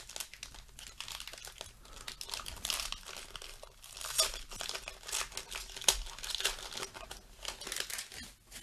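Foil wrapper of a 40-card Panini Score football fat pack being torn open and crinkled by hand: a run of crackling rips and rustles that thins out near the end as the cards come free.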